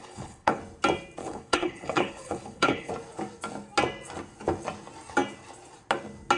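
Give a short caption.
A wooden spatula stirring raw rice as it dry-roasts in a stainless steel pan, with no oil.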